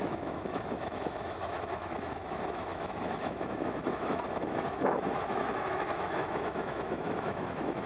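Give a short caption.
Boeing 747 freighter's four jet engines running as the aircraft moves on the runway.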